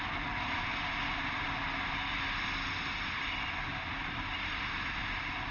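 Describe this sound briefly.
BMW GS adventure motorcycle ridden at road speed, heard from an onboard action camera: a steady engine drone under heavy wind rush.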